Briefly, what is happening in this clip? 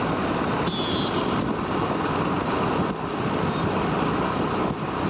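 Bajaj motorcycle ridden at road speed: the engine runs steadily under heavy wind noise rushing over the microphone.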